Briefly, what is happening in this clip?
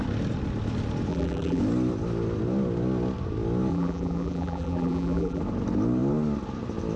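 Gas Gas EC200 two-stroke dirt bike engine revving up and down continually under changing throttle on a trail ride.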